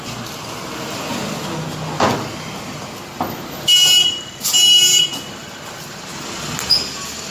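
Two short vehicle-horn blasts, each about half a second, about three and a half seconds in and the loudest thing heard. Around them are a few single knocks and a steady background of outdoor noise.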